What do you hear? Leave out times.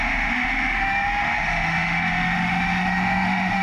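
Formula Vee racing car's air-cooled Volkswagen flat-four engine under hard running, heard onboard, its pitch rising and falling as the car accelerates and slows for corners.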